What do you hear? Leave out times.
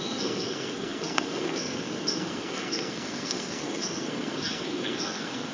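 Woodland ambience: a steady low rush under a high chirping that repeats evenly throughout.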